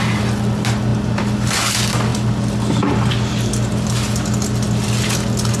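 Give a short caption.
Plastic cling wrap rustling and crinkling under hands as it is pressed and smoothed over a countertop.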